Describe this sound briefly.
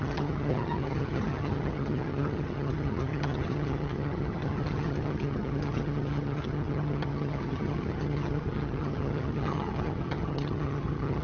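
A boat's engine running steadily under wind noise on the microphone, with a few light clicks and knocks from work on the deck.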